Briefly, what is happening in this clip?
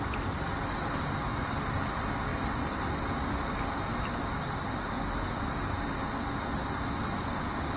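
Steady room noise with no clear source.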